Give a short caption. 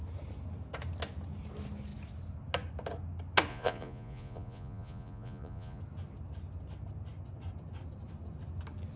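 Scattered clicks and knocks of small plastic and metal parts and hand tools being handled while a motorcycle light unit is mounted, over a steady low hum.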